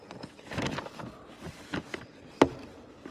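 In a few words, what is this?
altar items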